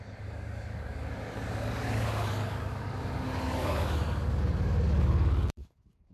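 A group of motorcycles approaching and riding past close by, the engines getting steadily louder to their loudest just before the sound cuts off suddenly, leaving only faint wind.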